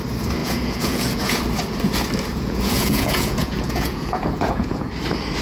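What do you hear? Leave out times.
Handling sounds of paperback books in a cardboard box.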